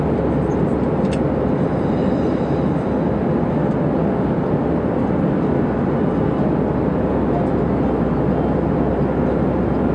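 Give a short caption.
Steady cabin noise inside an Airbus A319 in flight, engine and airflow noise heard from a window seat over the wing.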